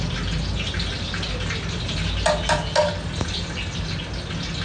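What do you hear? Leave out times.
Chicken frying in a steel pot with a faint steady sizzle over a low hum, and a few sharp metal clinks of a spoon against the pot.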